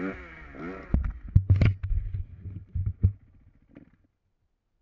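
Dirt bike engine revving up and down, picked up by a camera mounted on the bike. From about a second in come several heavy thumps and knocks over the engine. The sound fades out about four seconds in, leaving near silence.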